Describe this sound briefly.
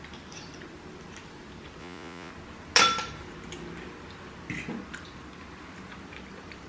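Metal cutlery clicking and clinking against seashells and a plate during a seafood meal, in scattered sharp taps. Later, kitchen handling noises by the stove.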